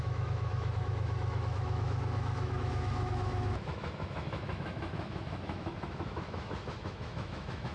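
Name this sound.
freight train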